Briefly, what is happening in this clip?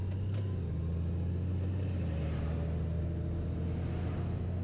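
2018 Honda Gold Wing's flat-six engine running under way.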